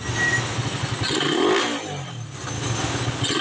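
Suzuki Raider 150 single-cylinder engine, fitted with a 30mm carburettor but otherwise stock, blipped twice by hand on the throttle: the revs climb and fall back to an idle between, the second rise longer and louder than the first. The engine is still cold.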